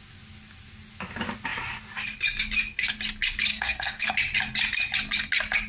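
Eggs being beaten with a metal fork in a glass bowl: quick, rapid clinks of the fork against the glass, starting about one and a half seconds in.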